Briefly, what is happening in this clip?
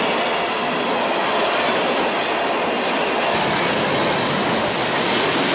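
Freight train of tank cars and covered hoppers rolling past, steel wheels running loud and steady on the rails.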